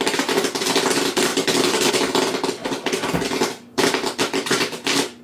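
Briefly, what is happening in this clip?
Popcorn kernels popping rapidly in a pot on a gas stove, a dense run of irregular pops over a steady hum.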